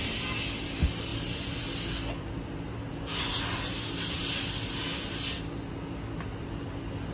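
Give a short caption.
Pressurised spray hissing in bursts while the bare oil-pan flange under the engine is cleaned.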